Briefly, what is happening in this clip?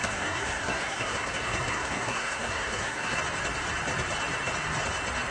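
Metal lathe running, its chuck spinning while a tool bit cuts a small threaded steel piece. Steady machine noise with a faint thin high whine.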